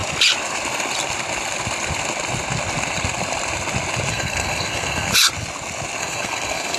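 Two short, bright zings about five seconds apart from a baitcasting reel's drag giving line as a hooked pirarara catfish pulls, over a steady background hiss.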